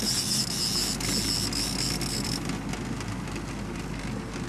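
A fishing reel whirring while a fish is fought on a bent trolling rod, stopping about two and a half seconds in. Under it, the boat's engine runs steadily with wind and water noise.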